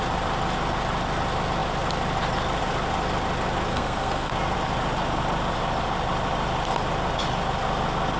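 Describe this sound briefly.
A steady engine-like drone, like a motor idling, with about half a dozen sharp knocks at irregular intervals.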